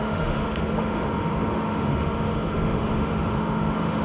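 Steady sea and wind noise around a fishing kayak on open water, with a faint constant hum and a couple of light clicks about a second in.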